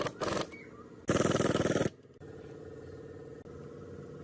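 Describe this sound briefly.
Pneumatic impact wrench driving bolts into an aluminium gearbox housing.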